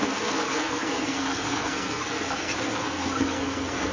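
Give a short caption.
Twyford's low-level cistern flushing into a Johnson Bros toilet pan.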